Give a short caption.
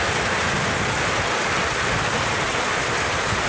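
Heavy rain pouring steadily in a thunderstorm, a dense even hiss.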